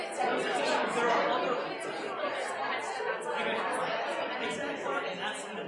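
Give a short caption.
Many people talking at once in a large hall: indistinct, overlapping conversation with no single voice standing out.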